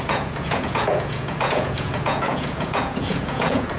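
Treadle-driven potter's wheel turning, with a steady low rumble and short ticks about two or three a second as the treadle is worked.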